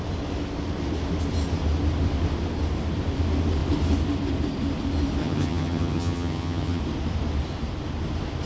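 Freight train of enclosed autorack cars rolling past at steady speed: a continuous low rumble of wheels on rail, with a few faint clicks and rattles from the cars.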